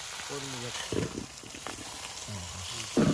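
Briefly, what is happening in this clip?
Whole masala-coated fish sizzling in hot oil on a wide flat iron griddle: a steady frying hiss.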